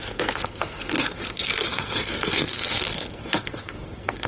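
A paper envelope torn and crinkled by hand: a run of tearing rustle in the middle, with a few sharp clicks before and after.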